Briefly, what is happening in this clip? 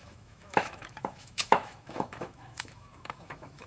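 Split firewood sticks knocking and clattering against each other and the metal grate of a drum stove as they are stacked for a fire.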